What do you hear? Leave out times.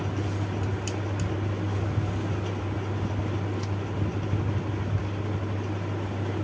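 Steady low hum with an even fan-like hiss over it.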